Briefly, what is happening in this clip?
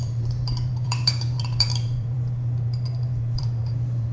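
Metal spoon clinking and scraping against the inside of a small glass baby food jar, scooping out what is left.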